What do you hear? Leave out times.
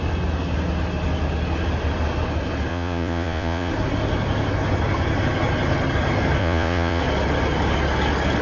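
A train running steadily.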